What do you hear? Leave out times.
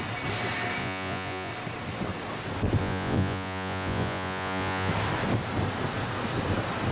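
Moving tour bus in city traffic, heard from its upper deck: the bus engine runs with a steady low hum under continuous road and traffic noise, with a few brief high-pitched squeals.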